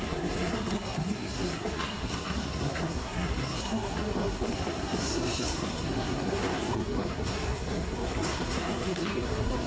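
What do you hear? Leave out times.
Running noise inside a moving Budapest HÉV suburban train carriage: a steady low rumble with clicks and rattle from the wheels over the track.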